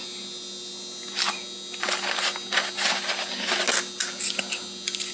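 Small plastic clicks and rustles as a round plastic container is handled and its lid opened, the sharpest click about three and a half seconds in.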